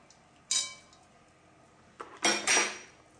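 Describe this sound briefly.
Kitchen prep clatter: a few sharp clinks of metal and ceramic utensils, with a knife working on a wooden cutting board as chopped vegetables are cleared into a ceramic bowl.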